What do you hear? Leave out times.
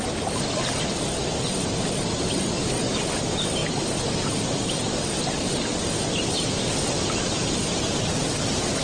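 Steady trickling, lapping water.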